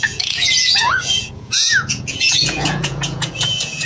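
Javan pied starling calling in a cage: a run of harsh, raspy chattering notes mixed with short whistled glides, with a sharp click about half a second in.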